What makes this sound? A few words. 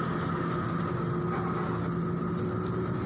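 truck engine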